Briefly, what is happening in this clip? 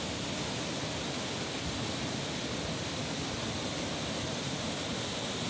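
A swollen, muddy river in flash flood rushing past close by: a loud, steady, dense noise of churning floodwater.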